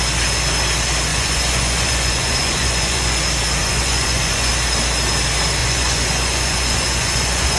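Steady hiss with a low hum underneath, unchanging throughout, with no distinct knocks or other events.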